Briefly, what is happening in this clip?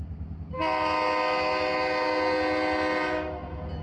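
Diesel freight locomotive sounding its horn for a road crossing as it approaches: a long blast, a short one and another long one. After the last blast the locomotive's engine rumble swells as it draws level, and the covered hopper cars start rolling past with a clattering rumble of wheels on rail.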